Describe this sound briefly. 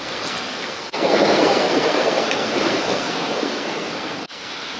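Steady rushing of a fast-flowing creek, an even hiss with no pitch.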